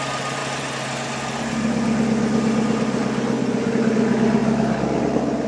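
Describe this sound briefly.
A 2017 Chevrolet Camaro SS's 6.2-litre LT1 V8 starting.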